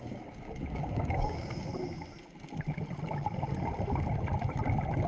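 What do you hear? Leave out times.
Underwater sound of scuba divers breathing through their regulators.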